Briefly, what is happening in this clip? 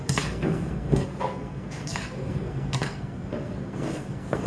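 Stainless steel chopsticks and spoon clinking and scraping against a ceramic bowl as jjajangmyeon noodles are stirred into their black bean sauce: irregular clinks.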